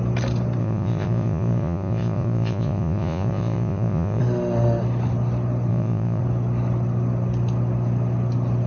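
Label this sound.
keyboard typing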